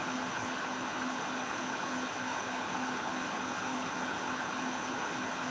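Industrial machine running steadily: an even mechanical hiss and hum with a low tone that pulses several times a second.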